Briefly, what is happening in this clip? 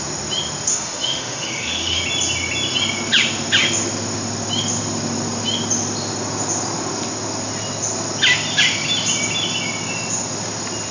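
Summer woodland ambience: a steady high-pitched drone of insects, with short repeated bird chirps and a couple of louder chattering bird calls.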